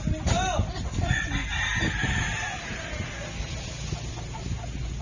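Chickens calling: a rooster crowing and clucking. There are a couple of short rising-and-falling calls near the start, a long drawn-out falling call from about one to three seconds in, and a quick run of short clucks around four to five seconds in.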